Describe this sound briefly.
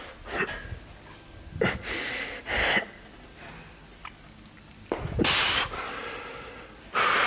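A person breathing out hard in a few breathy puffs while stretching.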